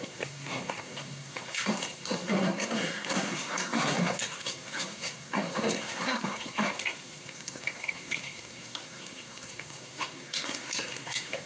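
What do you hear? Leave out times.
Close-miked chewing and eating sounds: irregular soft crunches and wet mouth clicks.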